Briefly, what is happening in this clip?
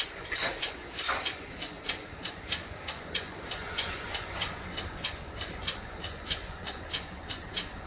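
Isuzu PDG-LV234N2 city bus heard from inside.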